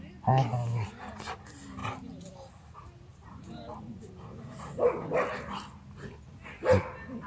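Two dogs play-fighting, a husky puppy and a large white dog, growling and giving short barks and yowls in separate bursts. There is a low growl about half a second in, and louder calls near the middle and again near the end.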